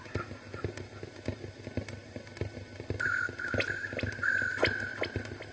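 Rapid, irregular clicking, with a thin, high, steady tone joining in about halfway through.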